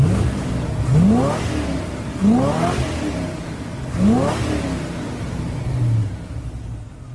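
Chevrolet 350 cubic-inch (5.7 L) small-block V8 idling and being blipped: four quick revs, each a fast rise in pitch that falls back to idle, then a smaller one near the end.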